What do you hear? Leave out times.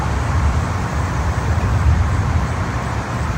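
Wind buffeting the microphone: a steady, flickering low rumble with a fainter hiss above it.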